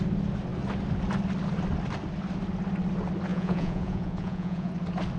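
A steady low motor hum, as from a boat engine running nearby, over water splashing and the dip of kayak paddles, with a few short splashes.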